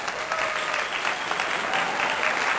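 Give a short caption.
Crowd applauding with some cheering voices.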